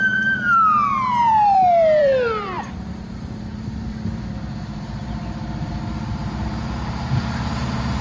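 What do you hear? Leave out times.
Siren of an old fire truck pulling away: a short burst of fast yelps.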